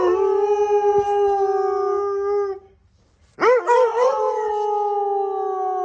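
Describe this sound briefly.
A black-and-tan shepherd-type dog howling: three long howls, the first already under way, the later two opening with a wavering, yodelling rise before they hold a steady, slightly falling pitch.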